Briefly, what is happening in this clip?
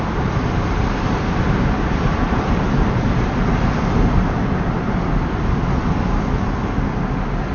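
Steady rumble of road and wind noise inside a moving car on a descent.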